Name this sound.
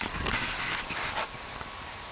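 ambience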